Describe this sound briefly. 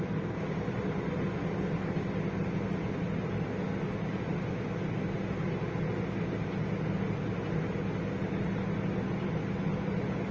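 Boat engine running steadily, a low, even drone heard from on board.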